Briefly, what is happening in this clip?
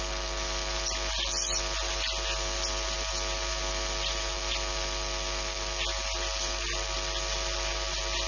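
Steady electrical mains hum with hiss from the recording chain, unchanging throughout, with a few faint brief ticks.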